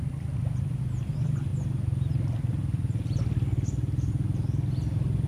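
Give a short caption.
Outdoor ambience: a steady low rumble under many short, high, downward-sliding bird chirps, with a faint steady high tone throughout.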